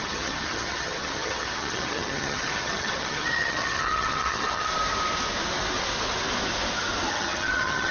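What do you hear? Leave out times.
Steady rush of falling water, like a waterfall or cascading stream.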